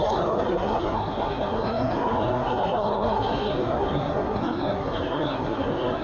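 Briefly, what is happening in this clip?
Small birds chirping repeatedly over steady outdoor background noise.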